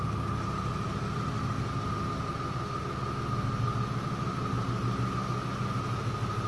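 2003 Audi RS6's twin-turbo V8 idling steadily with its mufflers removed, a deep even rumble while it warms up, echoing in an enclosed parking garage. A steady high whine runs over the rumble.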